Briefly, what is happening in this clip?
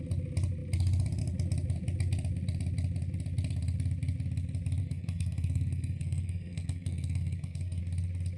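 An engine runs steadily with a deep hum.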